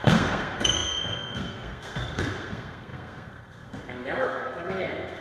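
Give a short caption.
Squash rally in an enclosed court.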